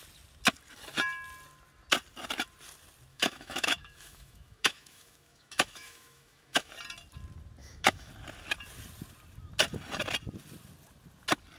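A digging tool chopping into hard, dry soil: sharp strikes at an uneven pace of about one a second.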